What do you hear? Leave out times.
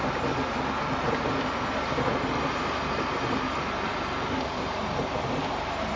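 Drilling machine running steadily with a large twist drill cutting into a clamped metal part: an even mechanical noise with a faint high whine through much of it.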